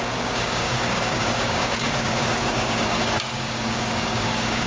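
Steady workshop machinery hum with a low drone, and a few light metallic clicks from alligator test clips being handled. The hum drops abruptly about three and a half seconds in.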